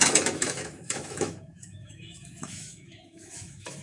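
Spatula scraping and knocking against a metal cooking pot as cooked curry is stirred and scooped up: two bursts of scraping clatter in the first second and a half, then a few light knocks.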